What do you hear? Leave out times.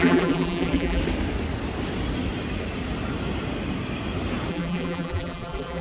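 Freight train's autorack cars rolling past on the rails, the wheels clicking and running over the track, swelling a few times.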